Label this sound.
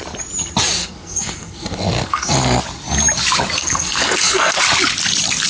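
dog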